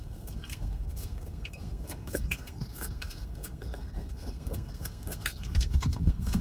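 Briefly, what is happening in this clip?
Hand tool scraping against drywall at a wall-to-ceiling corner: irregular sharp clicks and scrapes over a low rumble of handling noise.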